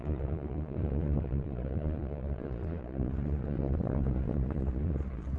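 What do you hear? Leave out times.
Wind blowing across the microphone.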